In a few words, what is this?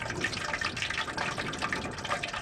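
frying oil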